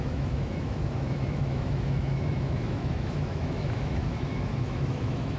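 Minibus engine idling: a steady low rumble.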